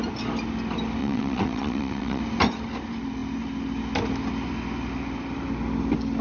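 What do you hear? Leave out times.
Hidromek HMK 140LC excavator's diesel engine running steadily under hydraulic load as it digs, with scattered short knocks from the bucket working among soil and rocks.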